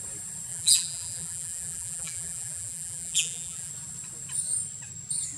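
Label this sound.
animal calls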